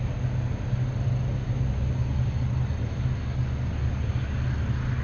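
Jet noise from a Boeing 737-800's CFM56-7B turbofan engines: a steady rumble and hiss, the rushing part growing stronger near the end.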